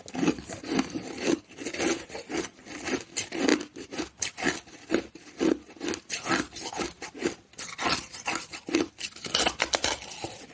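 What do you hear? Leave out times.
A person biting and chewing a frosty, crystalline block of ice, a steady run of dense, gritty crunches with no pause.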